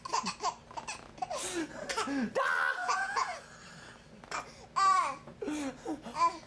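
A baby laughing in short stop-start bursts of giggles, with a loud high burst about four and a half seconds in.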